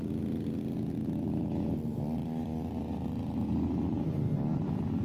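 Motorcycle engines running and revving, their pitch dipping and rising again a few times.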